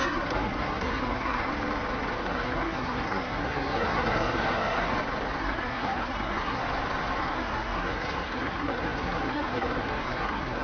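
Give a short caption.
Steady industrial machinery noise: a continuous mechanical hum and hiss with faint steady tones.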